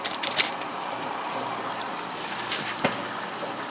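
Steady trickle of aquarium water, with a few sharp clicks in the first second and a couple more near the end.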